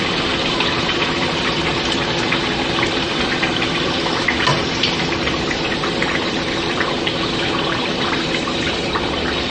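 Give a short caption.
Apple-filled egg rolls deep-frying in hot vegetable oil in a pot: the oil sizzles and bubbles steadily around them, with a few sharp pops.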